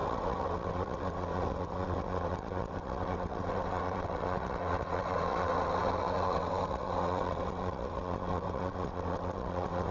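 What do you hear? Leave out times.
A car driving at a steady speed: an even engine drone that holds its pitch, under road and tyre noise.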